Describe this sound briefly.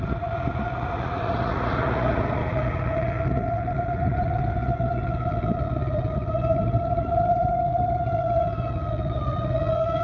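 Outdoor civil defense siren sounding a steady tornado warning tone, its pitch slowly wavering up and down, over a steady low rumbling noise.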